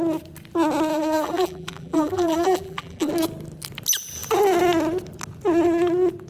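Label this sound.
otter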